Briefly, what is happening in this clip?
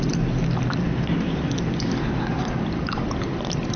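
Close-miked chewing and crunching of candy and sweets.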